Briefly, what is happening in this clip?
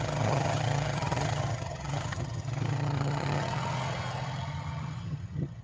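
Yamaha TT-R dirt bike's single-cylinder four-stroke engine revved up and down over and over as its rear wheel spins in loose dirt.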